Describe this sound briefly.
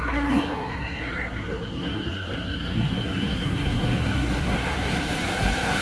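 Keio 10-300 series electric train pulling away from a station platform.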